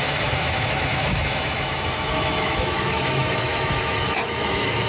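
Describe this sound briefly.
Workshop machinery running with a steady hum and hiss, with a couple of sharp metallic taps.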